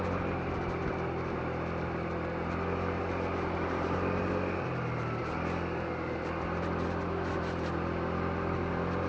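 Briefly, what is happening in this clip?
Motor scooter's small engine running at cruising speed, its pitch easing down and back up a few times as the throttle changes.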